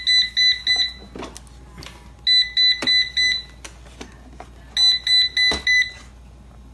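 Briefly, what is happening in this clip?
eufy RoboVac 11S robot vacuum beeping an alert, its red indicator light lit.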